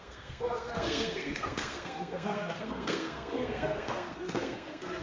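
Boxing gloves and kicks landing during Muay Thai sparring: several sharp thuds spread through the stretch, over voices talking in the background.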